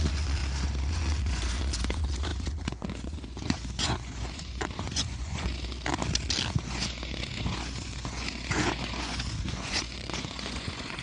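Ice skate blades scraping and gliding over snow-dusted pond ice, in irregular strokes. A low steady rumble fades out about two and a half seconds in.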